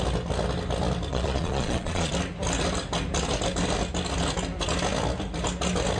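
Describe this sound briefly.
Twin supercharged V8 engines of an Apache 41 offshore powerboat running at idle with a deep, steady drone while the boat moves at low speed.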